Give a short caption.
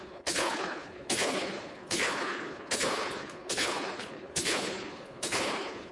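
Suppressed .22 LR pistol shots.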